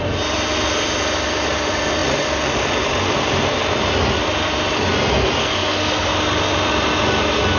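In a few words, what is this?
drill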